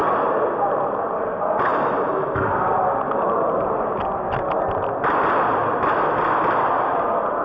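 Gas blowback airsoft pistol firing a string of sharp shots, several close together in the second half, over a steady rushing noise.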